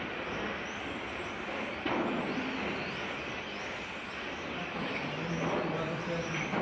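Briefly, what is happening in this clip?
1/10 scale electric RC touring cars with 17.5-turn brushless motors racing: a high motor whine rising and falling as the cars accelerate and brake, over a steady hiss of tyres on the track.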